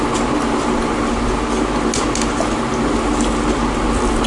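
Fingers mixing rice with mutton curry on a plate by hand, giving soft wet squishing, with a soft knock at the very start and a couple of light clicks about two seconds in.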